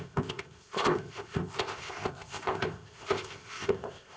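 Metal transmission pan being wrestled against the exhaust crossover pipe under the truck: a string of clunks and scrapes of metal on metal, about two a second, as the pan jams and will not come out.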